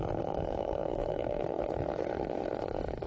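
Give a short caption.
Electric drive motor and gears of an Axial RC rock crawler whining steadily under load as it crawls up a steep pile of loose gravel, with a low rumble underneath.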